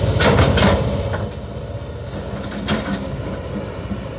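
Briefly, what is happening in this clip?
Kobelco SK200-10 hydraulic excavator working.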